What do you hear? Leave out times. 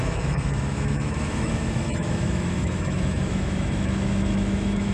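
1999 Ford E450 motorhome's engine heard from inside the cab, pulling with the 4R100 automatic transmission held in first gear.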